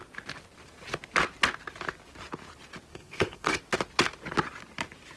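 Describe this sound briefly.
A deck of oracle cards being shuffled and handled by hand: an irregular run of dry clicks and slaps of card on card.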